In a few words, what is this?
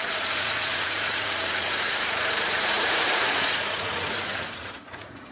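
machine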